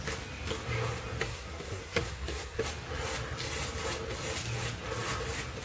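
Shaving brush working thick shaving-soap lather over the face: faint, soft, irregular crackling ticks.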